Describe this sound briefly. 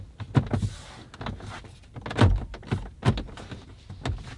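Scattered clicks and knocks as a 9-inch aftermarket head unit is connected and pressed into place in a car's dash.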